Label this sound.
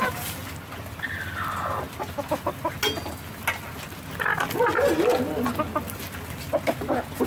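chickens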